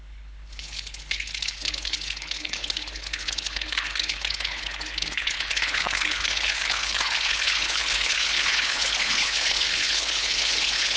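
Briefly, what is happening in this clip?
Shower heads spraying water in a tiled shower room: after a single sharp click.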